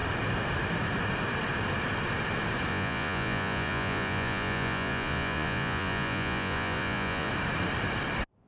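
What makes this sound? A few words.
waterfall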